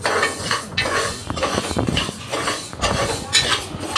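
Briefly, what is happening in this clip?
Spoon stirring and scraping moong dal (split yellow lentils) roasting in a pressure cooker pot.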